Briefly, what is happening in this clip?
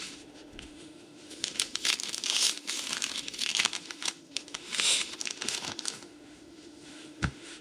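Paper baseball card pack wrappers (Topps Heritage) being torn open and crinkled by hand, in repeated rustling bursts.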